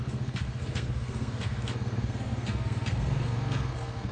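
ATV engine running at low speed, rising in level near the end as the machine climbs the trail toward the microphone. A few sharp ticks are scattered over it.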